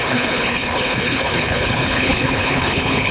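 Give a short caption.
Open 500cc winged sprint car's engine running hard at racing speed, heard on board. The engine pitch falls and rises again and again through the laps under heavy wind and track noise.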